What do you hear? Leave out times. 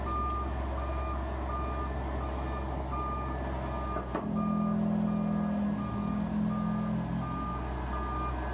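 Caterpillar AD30 underground articulated haul truck reversing onto a lowboy trailer: its back-up alarm beeps steadily over the low running of its diesel engine. The engine note swells now and then as it is throttled up.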